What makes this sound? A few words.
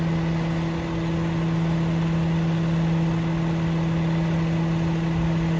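garbage truck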